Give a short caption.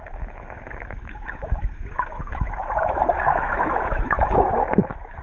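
Muffled underwater sound through a GoPro's waterproof housing held below the surface: water gurgling and sloshing, with occasional dull thumps.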